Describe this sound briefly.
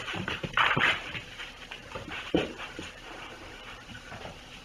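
Kittens moving about and playing: scattered light knocks, taps and scuffles.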